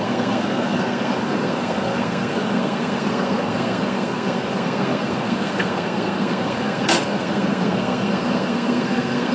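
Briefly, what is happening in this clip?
Steady airflow and air-conditioning noise inside a Boeing 737-800 cockpit on final approach.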